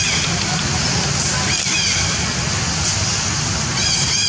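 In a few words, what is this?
animal calls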